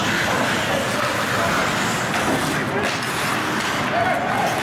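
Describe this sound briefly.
Ice hockey game noise in an arena: a steady din of spectators with shouting voices and scattered thuds and cracks of players and sticks against the boards.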